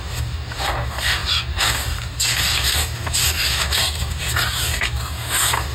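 Paper rustling and sliding as a page of a picture book is turned by hand and smoothed flat: a string of soft scrapes and crinkles.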